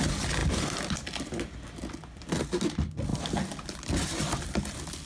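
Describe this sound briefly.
Cardboard shipping carton being torn open by hand.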